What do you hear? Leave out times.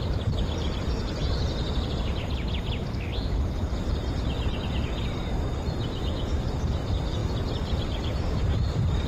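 Small birds chirping and trilling in short repeated phrases over a low, gusting rumble that swells now and then and is the loudest part. A thin steady high tone runs underneath.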